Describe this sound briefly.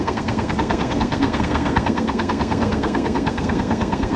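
A 7½-inch gauge miniature riding train hauled by a live steam locomotive, running steadily along the track: a continuous, even rumble of its cars and small wheels rolling on the rails.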